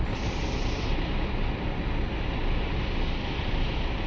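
Large coach bus idling with a steady, even running noise; a higher hiss comes in about half a second in and holds.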